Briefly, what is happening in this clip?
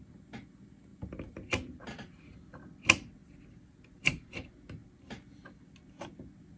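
Irregular clicks and snaps of the front-panel knobs and rotary selector switches of a 1955 DeVry wideband oscilloscope being turned.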